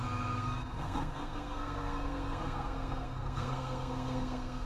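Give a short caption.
Triumph TR4 race car's four-cylinder engine at full racing speed, heard from inside the cockpit: the revs climb and drop back several times as the driver changes gear.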